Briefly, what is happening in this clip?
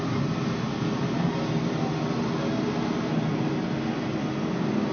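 Steady, unbroken drone of commercial kitchen machinery such as exhaust fans and refrigeration, with a constant low hum.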